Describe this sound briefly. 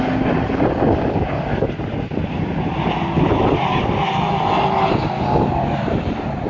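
Race car engines running as the cars lap a dirt oval track, several engine notes overlapping and rising and falling in pitch.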